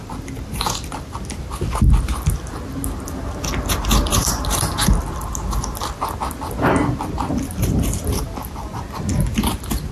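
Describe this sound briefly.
A white lop rabbit chewing and biting into a whole cucumber: quiet, quick, crunchy bites and chewing.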